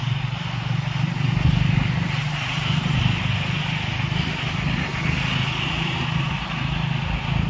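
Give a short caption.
Ride in a motorbike-drawn tuk-tuk: the motorcycle engine runs steadily, with road noise, wind and passing motorbike traffic.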